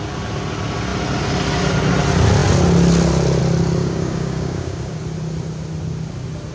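A motor vehicle passing by: its engine grows louder to a peak about two and a half seconds in, then fades away.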